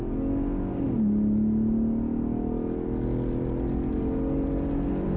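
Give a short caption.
2021 Ford Raptor's twin-turbo 3.5-litre V6 at full throttle while towing a 7,000-pound trailer, heard from inside the cab.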